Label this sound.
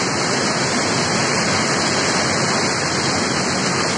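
rain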